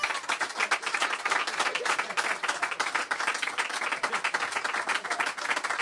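Live comedy audience applauding a punchline: dense, steady clapping from many hands.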